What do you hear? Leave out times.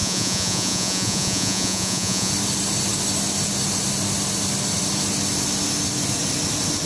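Single-screw plastic recycling pelletizing line running at full production: a steady, dense machine hum and hiss with a constant high whine and low held tones, from the drive motors, the water-ring pellet cutter and the pellet dewatering and screening equipment.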